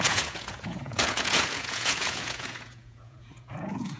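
Wrapping paper crinkling and tearing as a wire fox terrier rips it off a present, busy for about three seconds and then dying down.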